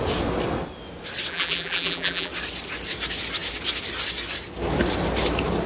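Dough being rolled and shaped between gloved hands: a dry, scratchy rubbing of many quick short strokes, starting about a second in and stopping about four and a half seconds in.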